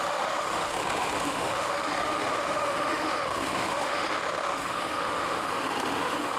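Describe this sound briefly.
A motor running steadily.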